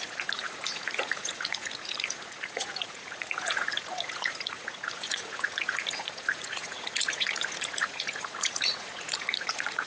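Thick curry in a frying pan bubbling and popping irregularly as it simmers over a gas burner, stirred with a wooden spatula.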